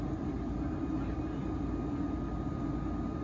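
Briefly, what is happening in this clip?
Steady in-cabin noise of a Boeing 757-300 airliner in flight on its descent: a low, even rush of airflow and engine rumble, with a faint steady whine above it.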